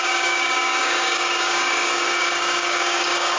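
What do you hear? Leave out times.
Norton hydraulic surface grinder being switched on.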